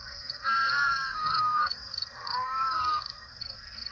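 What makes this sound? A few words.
animal call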